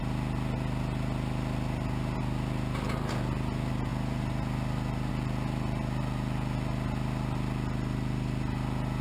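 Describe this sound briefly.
Regon R1 firewood processor running steadily, a constant engine drone.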